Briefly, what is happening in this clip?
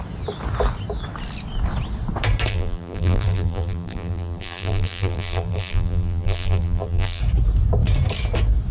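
Small socket ratchet clicking in quick runs as a bolt is tightened down into a spring nut inside steel strut channel. Behind it, a steady high drone of insects.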